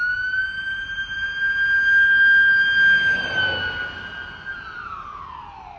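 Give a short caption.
Ambulance siren holding one high steady tone.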